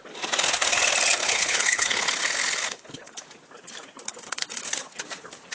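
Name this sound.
shop tools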